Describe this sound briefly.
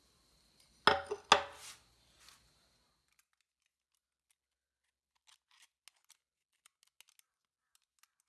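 Hand work on an old horn driver unit.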